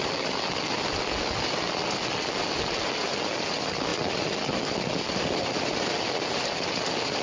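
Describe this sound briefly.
Heavy rain falling steadily: a dense, even hiss with many close drops striking the ground and plants.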